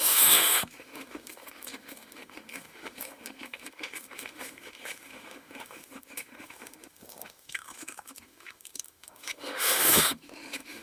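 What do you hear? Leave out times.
Close-miked eating sounds: wet chewing and lip smacks over black-bean-sauce noodles and crispy chicken, with many small clicks throughout.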